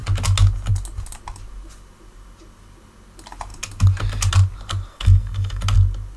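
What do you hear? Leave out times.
Computer keyboard typing in short bursts of rapid keystrokes with pauses between, each burst carrying dull thuds under the clicks: shortcut keys being pressed while modeling in Blender.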